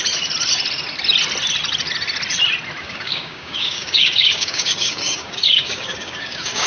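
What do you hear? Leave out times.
A crowd of budgerigars chattering and chirping, with many rapid overlapping high chirps.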